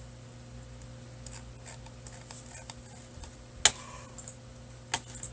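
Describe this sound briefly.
Scattered faint clicks and taps over a steady low hum.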